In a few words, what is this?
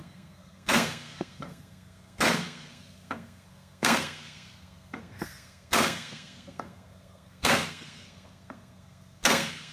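hammer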